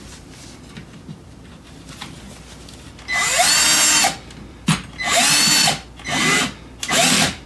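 Cordless drill turning a cut-down Allen key to drive a screw into the wooden frame, run in about five short trigger bursts that start about three seconds in, the motor pitch bending up as each burst starts. A single sharp click falls between the first two bursts.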